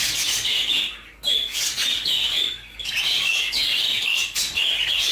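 Budgerigars warbling and chattering: a rapid, continuous run of chirps and clicks, broken by two short pauses about 1.1 and 2.5 seconds in.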